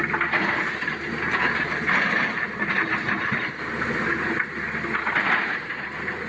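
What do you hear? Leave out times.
Sany crawler excavator's diesel engine running under load, with its bucket scraping and clattering through blasted rock.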